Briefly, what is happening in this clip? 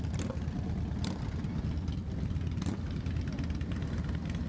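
Cruiser motorcycles, Harley-Davidson types among them, running as they ride slowly past.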